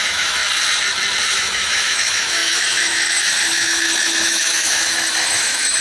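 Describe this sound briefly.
LEGO Mindstorms NXT servo motors and their plastic gear trains whirring as the robot drives.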